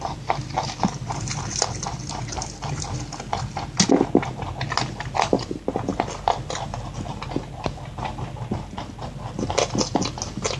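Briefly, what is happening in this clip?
Two rabbits chewing and crunching leafy greens such as spinach close to the microphone: faint, rapid runs of small crisp crunches.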